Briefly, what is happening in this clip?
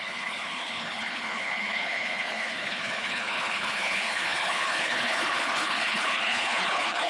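LNER A4 Pacific steam locomotive 60007 running slowly into a station platform.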